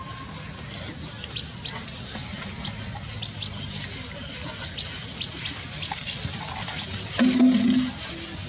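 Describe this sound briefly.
A chick peeping in a scatter of short, thin, high peeps while it is held down.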